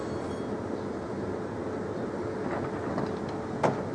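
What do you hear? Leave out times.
Oslo Metro MX3000 train standing at the platform, its on-board equipment giving a steady hum.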